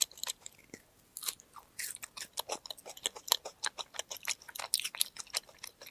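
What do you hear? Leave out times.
Close-miked biting and chewing of thick cream-filled macarons with a chocolate-chunk topping: crisp crunches of the shell and chewing in runs of quick crackles with short pauses, played at double speed.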